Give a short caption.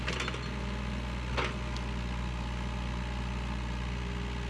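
Yanmar excavator's diesel engine running steadily while the bucket digs out and lifts a tree stump.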